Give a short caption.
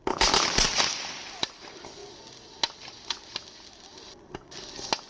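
Ground fireworks burning with a steady hiss.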